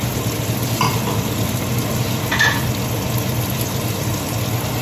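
Salmon and asparagus frying steadily under a glass lid in a frying pan, a continuous sizzle.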